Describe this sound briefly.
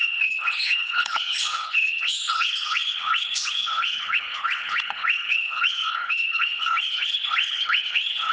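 A pet cockatiel and budgie chirping and singing together.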